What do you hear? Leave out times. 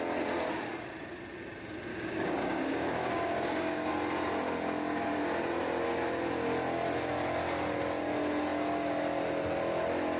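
Backpack mist blower's small petrol engine running at high throttle with a steady drone.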